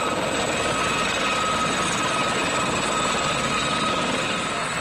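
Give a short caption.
French Army Aérospatiale Gazelle helicopters hovering low, their Turbomeca Astazou turboshaft engines and rotors running steadily with a strong, high-pitched turbine whine over the broad rotor noise.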